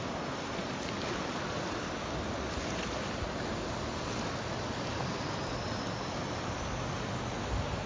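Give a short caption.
River water rushing steadily past a rocky bank: an even, unbroken rush of flowing water.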